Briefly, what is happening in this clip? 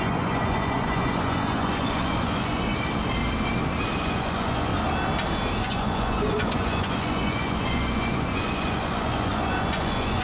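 Pork tripe, noodles and vegetables sizzling steadily on a hot, steaming flat-top griddle, with occasional sharp clicks and scrapes of the cooking utensils on the plate.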